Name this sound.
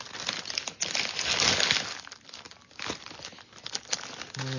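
plastic bag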